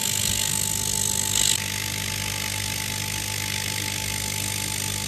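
20W dual-fan diode laser engraver cutting plywood: the laser module's cooling fans running with a steady whir, a steady whine and a low hum. A higher hiss stops about two seconds in.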